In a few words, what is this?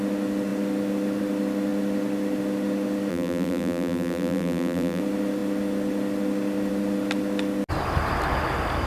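hum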